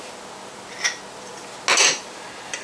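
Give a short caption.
3D-printed plastic blaster parts clicking and knocking as they are handled and pulled apart by hand: scattered sharp clicks.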